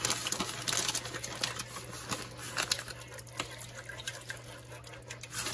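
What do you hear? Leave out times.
Whisk stirring a milk and shredded-cheese sauce in a saucepan.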